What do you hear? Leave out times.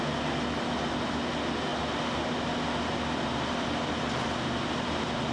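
Diesel railcar's engine idling steadily while the train stands in the station: an even low hum made of several steady tones.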